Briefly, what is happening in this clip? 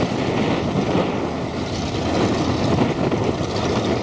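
Drag car's engine revving hard through a tyre-smoking burnout, its pitch climbing and wavering.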